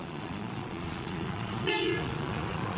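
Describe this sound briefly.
Diesel dump trucks driving past in convoy, their engines running steadily.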